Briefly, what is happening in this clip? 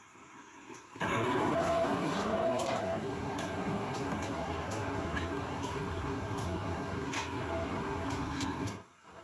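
Foundry shop noise: scattered metal clinks and knocks over a steady machine hum.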